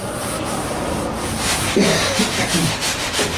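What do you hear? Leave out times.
Hand block sanding of FeatherFill G2 polyester primer on car body panels.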